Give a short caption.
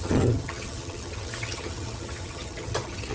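Scattered knocks and clunks of things being handled in a kitchen, as at an open refrigerator.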